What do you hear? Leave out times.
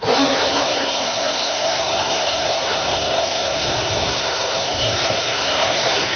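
Cordless drill boring a hole through the top of a plastic barrel.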